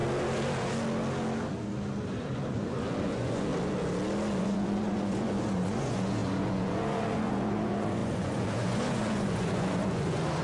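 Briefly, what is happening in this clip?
Several F1 stock car engines running hard together, their pitch rising and falling as the cars race and lift off.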